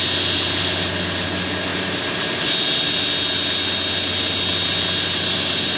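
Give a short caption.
Horizontal 1-litre lab bead mill running steadily.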